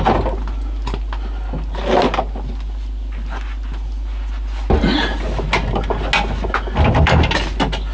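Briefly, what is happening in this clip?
Water poured from a plastic bottle into a jet pump's inlet and ejector housing, trickling and gurgling steadily as the housing fills during priming.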